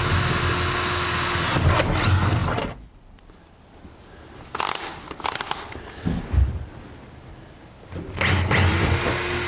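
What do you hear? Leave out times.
Cordless drill with a small bit drilling pilot holes through an OSB wall and its sheet-metal siding.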